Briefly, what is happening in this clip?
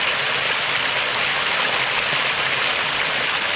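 Small waterfall with thin streams of water falling onto rocks and splashing into a pool, a steady hiss.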